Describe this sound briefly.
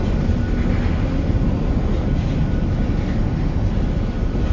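Enclosed autorack freight cars rolling past: a steady rumble of steel wheels on rail, broken by a few sharp clanks and rattles.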